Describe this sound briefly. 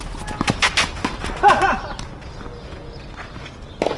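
Tennis rally on a clay court: rackets striking the ball and the ball bouncing, heard as a string of sharp, irregularly spaced pops.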